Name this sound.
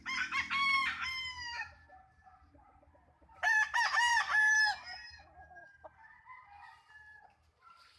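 rooster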